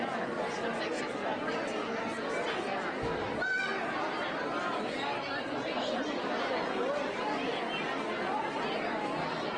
Sherwood Elementary - Auditorium #1
Graduation night at an elementary school. Bedlam.